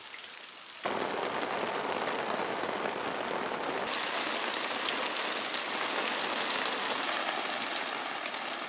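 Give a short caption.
Heavy, steady rainfall.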